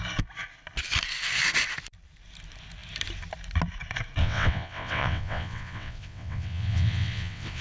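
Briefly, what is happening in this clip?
Skis running through deep powder snow, a hiss that swells and fades, with wind buffeting the action-camera microphone and scattered knocks from the camera mount.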